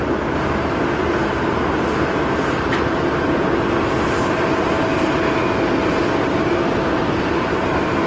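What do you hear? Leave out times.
Airbus A350-1000's Rolls-Royce Trent XWB-97 jet engines at taxi idle, heard from afar: a steady rumble with a thin whine held on one pitch.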